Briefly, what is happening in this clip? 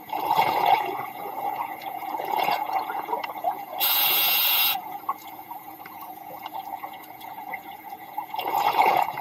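Scuba diver breathing through a regulator underwater.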